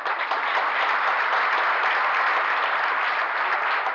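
Audience applauding: dense, steady clapping that swells in at once and begins to die away near the end.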